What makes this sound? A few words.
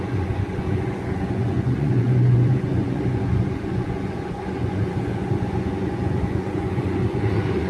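machine hum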